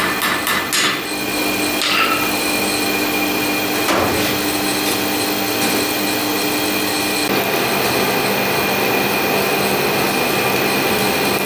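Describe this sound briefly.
Power hammer forging a hot damascus steel billet.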